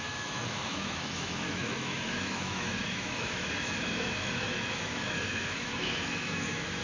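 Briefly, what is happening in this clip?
Electric rotary polisher running steadily, its pad buffing wax on a car's painted body.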